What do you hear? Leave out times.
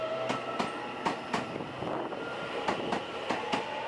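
Taiwan Railways EMU800 electric commuter train pulling away past the platform. Its traction motors whine in tones that rise in pitch as it picks up speed, and the wheels clack sharply over the rail joints.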